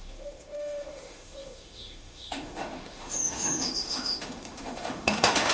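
Lovebird chirping: a quick run of short, high chirps stepping down in pitch about three and a half seconds in. Near the end comes a brief rattle of the wire birdcage being handled.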